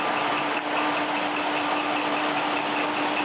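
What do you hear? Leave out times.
Parked trucks' engines running, with a steady low hum and a fast, high-pitched pulsing beep repeating throughout.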